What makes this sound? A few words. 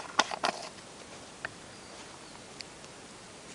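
seasoning sprinkling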